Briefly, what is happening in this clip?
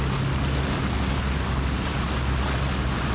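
Motorboat engine running steadily at speed under the rush of wake water and wind, heard from aboard the moving boat.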